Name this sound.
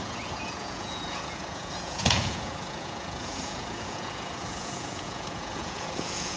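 car engine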